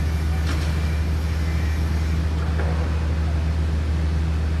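A steady low motor-like hum that holds an even level throughout, with a faint tick about a second in.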